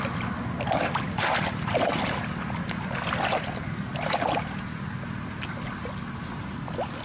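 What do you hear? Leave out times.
Shallow water splashing and sloshing as a woven conical plunge-basket fish trap is thrust down into it and a person wades.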